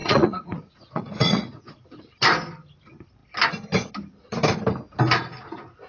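Irregular sharp metallic clinks and knocks, about one or two a second: hand tools striking steel parts of an articulated dump truck while its steering orbitrol unit is being worked on.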